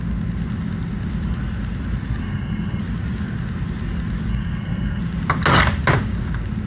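A steady low hum in the shop. About five seconds in, two sharp metal clunks a moment apart as the steel shifting-tool body is handled on the metal workbench.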